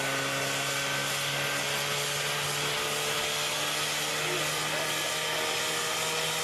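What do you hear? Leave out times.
Engine of a homemade single-seat helicopter running steadily at high speed with its rotor turning, the engine note creeping slowly higher.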